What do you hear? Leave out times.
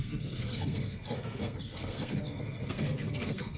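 Heavy truck's diesel engine running steadily under load as the empty truck climbs a rough dirt hill road, heard from inside the cab, with knocks and rattles from the bumpy track.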